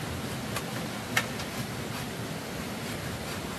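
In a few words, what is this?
knocks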